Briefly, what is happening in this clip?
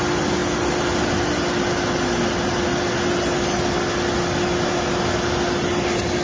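CNC router cutting black plastic sheet: the spindle runs with a steady hum while the dust-collection vacuum draws air through the hose, making a loud, even noise.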